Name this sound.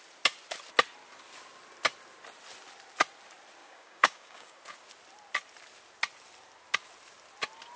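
chopping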